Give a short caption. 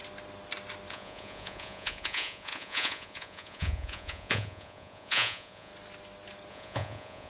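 Plastic LEGO bricks of a brick-built toy gun clicking and rattling as it is handled, turned over and set on a wooden tabletop. Irregular clicks with a few louder knocks.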